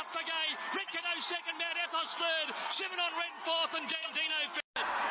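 Fast, excited race-call commentary by a male voice. It cuts off abruptly near the end in a brief moment of silence, and then speech starts again.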